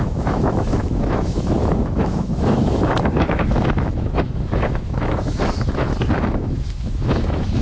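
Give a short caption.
Strong wind buffeting the camera's microphone in a steady, loud low rumble. Tall dry grass brushes and swishes as people walk through it.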